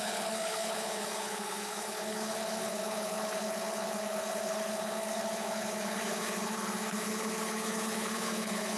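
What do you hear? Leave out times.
Autel X-Star Premium quadcopter hovering, its four motors and propellers humming steadily with a slight wavering in pitch as they hold it in a stable hover.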